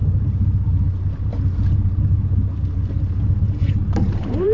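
Boat engine idling with a steady low rumble. A few sharp knocks come about four seconds in. Near the end there is a loud, long shout that rises in pitch, holds and falls.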